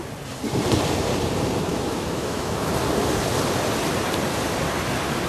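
Sea surf washing onto a sandy beach: a steady rushing noise that swells up about half a second in and then holds.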